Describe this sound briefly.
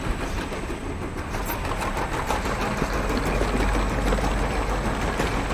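Front-and-back two-side sticker labeling machine running: its slat chain conveyor clattering steadily over a low motor hum and a thin high whine.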